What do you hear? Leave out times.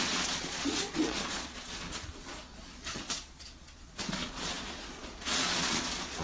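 Plastic bag rustling and crinkling in several bursts as hands rummage inside it and pull out clothing.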